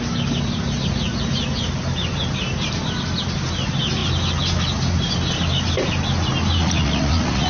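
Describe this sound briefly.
Background birds chirping in quick, short high notes, with some clucking, over a steady low hum. A few sharp clicks stand out now and then.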